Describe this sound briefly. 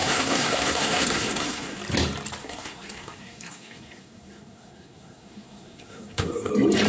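Toilet flushing.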